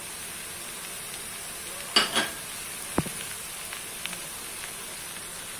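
Bitter gourd pieces frying with onion and spice masala in a pan, sizzling steadily. A sharp knock comes about two seconds in, and a fainter click about a second later.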